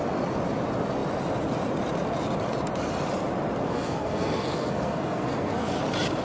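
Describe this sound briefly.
Axial Capra RC crawler's 27T brushed motor and geared drivetrain running steadily as it crawls over rock.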